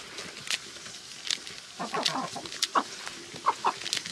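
Chickens clucking: a run of short calls from about two seconds in, with short sharp clicks between.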